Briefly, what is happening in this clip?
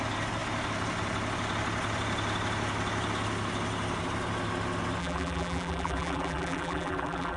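Detroit diesel engine of a heavy Oshkosh 4x4 truck idling steadily.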